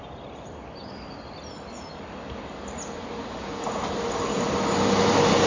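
Jet noise from the four engines of a climbing Boeing 747-400 freighter, a steady rumble that grows steadily louder. Small birds chirp faintly in the first half.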